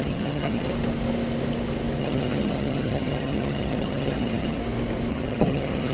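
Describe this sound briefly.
Kayak gliding through calm flood water: steady water and hull noise under a low, even hum, with a few light knocks.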